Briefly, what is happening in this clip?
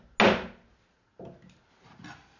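Claw hammer driving a nail into a wooden nesting box. A light starting tap.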